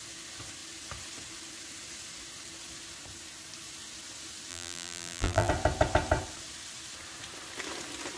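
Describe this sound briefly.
Chopped leeks and carrots sizzling as they sauté in a pot, stirred with a silicone spatula that knocks and scrapes against the pot now and then.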